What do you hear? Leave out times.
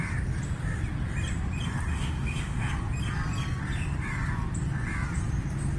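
Flock of domestic ducks and geese calling.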